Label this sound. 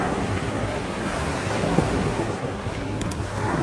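ocean waves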